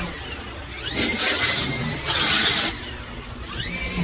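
Makita 18V brushless cordless string trimmer running at a distance, its nylon line hissing through grass and weeds in bursts, loudest for about a second and a half in the middle.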